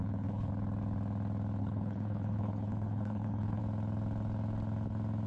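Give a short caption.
Harley-Davidson Road King's V-twin engine running at a steady, nearly constant pitch while the motorcycle is ridden.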